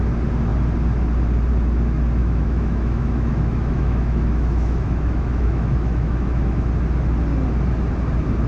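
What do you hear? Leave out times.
LA Metro A Line light-rail train running between stations, heard from inside the car: a steady low rumble.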